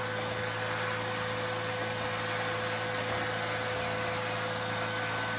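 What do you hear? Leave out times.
Neato Botvac D7 robot vacuum running steadily on a hard floor: a constant motor hum with a held tone above it over a rushing noise, with a few faint clicks.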